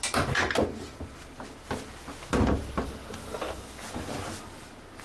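A Panasonic NA-168VG2 front-loading washing machine's door being unlatched and pulled open, with a quick run of clicks, then a single sharp knock about two seconds in. After that comes softer rustling and handling as the towel is taken out of the drum.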